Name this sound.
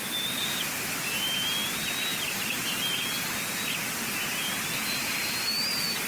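bald eagle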